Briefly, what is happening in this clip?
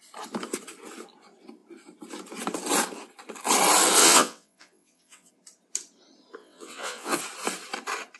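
Brown cardboard shipping carton being torn open by hand and its flaps pulled apart, with irregular tearing, scraping and rustling of cardboard.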